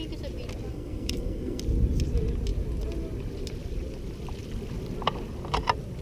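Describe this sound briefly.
Wind buffeting an action camera's microphone.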